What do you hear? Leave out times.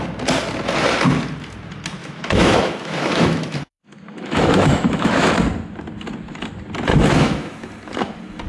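Nerf Centurion Mega sniper blaster being primed and fired over and over.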